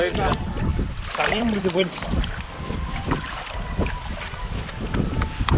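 Water splashing and sloshing as a person wades barefoot through shallow muddy water, over heavy wind rumble on the microphone, with brief voices near the start.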